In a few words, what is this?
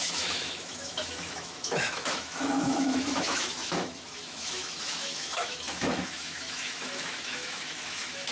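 sink water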